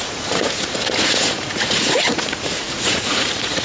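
Short, irregular rustles and scrapes of camping gear being handled at a tent doorway, loudest about two seconds in.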